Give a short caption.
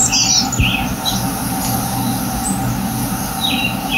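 Recorded birdsong played from an iPad's speaker.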